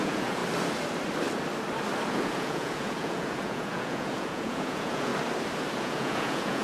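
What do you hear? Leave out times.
Rushing, churning water of turbulent canal waves and boat wake, a steady loud wash.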